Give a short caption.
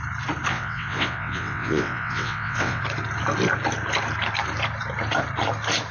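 Piglets moving about on a concrete pen floor.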